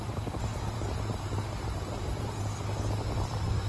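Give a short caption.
Water spraying from a vintage Nelson Dial-A-Rain oscillating lawn sprinkler, a steady hiss and patter of jets falling on grass, under a steady low hum and a faint steady high-pitched tone.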